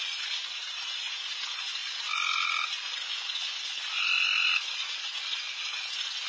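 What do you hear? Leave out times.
Loud, dense chorus of many frogs calling together without a break.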